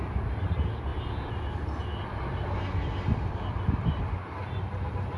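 Low, steady rumble of distant road traffic, cars and trucks passing on the highway below.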